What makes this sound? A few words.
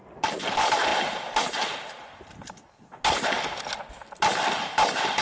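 whistle and gunshots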